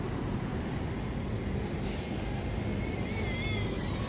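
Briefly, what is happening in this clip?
Road traffic: a steady rush of cars passing on a seafront road.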